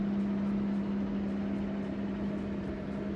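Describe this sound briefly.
A boat's engine running loud and steady at a constant pitch.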